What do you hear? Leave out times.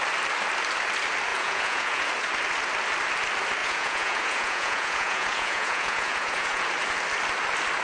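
Audience applauding, loud and steady, a long unbroken round of clapping from a large hall full of people.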